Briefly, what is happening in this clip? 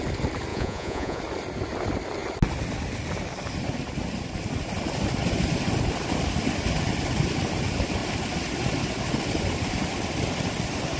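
Sea surf breaking and washing over a rocky, pebbly shore: a steady rush of waves.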